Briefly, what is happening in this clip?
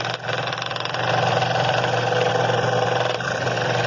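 Scroll saw running steadily, its fine blade cutting a ring out of a glued-up poplar and walnut blank.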